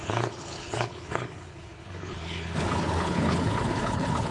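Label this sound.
truck engine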